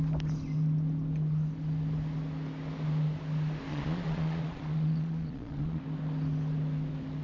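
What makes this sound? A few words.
surf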